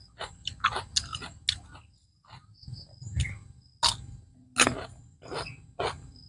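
Close-miked chewing and lip-smacking while eating raw shrimp with cucumber, a run of short wet clicks and crunches.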